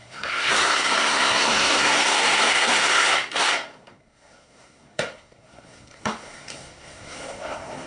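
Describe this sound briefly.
Cordless drill driving a screw into a pine board, in bursts: a short one, a longer one.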